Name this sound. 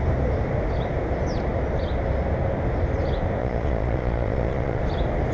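bird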